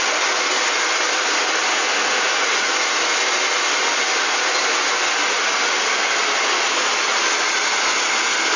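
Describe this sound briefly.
Handheld hair dryer blowing steadily while a barber dries a man's hair.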